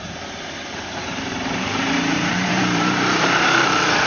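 Ford Endeavour's diesel engine revving under load as the SUV climbs out of a deep dirt rut, getting louder over the first two seconds and then holding steady with a slowly rising pitch.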